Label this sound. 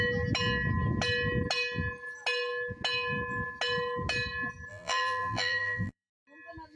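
temple bell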